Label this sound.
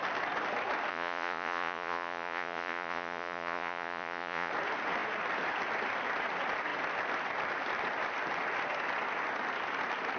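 applause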